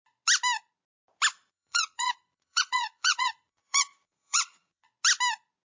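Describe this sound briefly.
A dog squeaky toy squeezed over and over. First come a few long squeaks that drop in pitch as they end.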